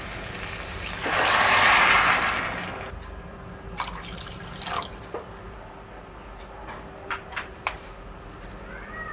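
Water poured into a cooking pot for about a second and a half, followed by a few light clicks.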